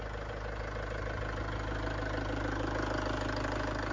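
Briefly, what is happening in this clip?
Diesel engine of a Plus Power VTDD-25 forklift idling steadily.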